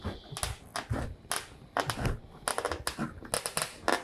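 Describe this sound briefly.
Hand metal snips cutting a coated sheet-metal roofing panel: a rapid, irregular series of sharp clicks and crunches as the blades bite along the line, with the loose sheet rattling.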